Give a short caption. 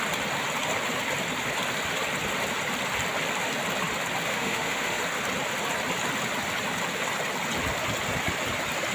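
Shallow stream water rushing over rocks in a steady, even flow, with continuous splashing and gurgling.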